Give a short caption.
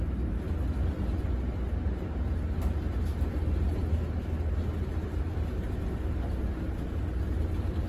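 Inside a route bus on the move: a steady low engine drone mixed with road and tyre noise, without breaks.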